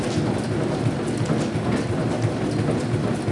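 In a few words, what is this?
treadmill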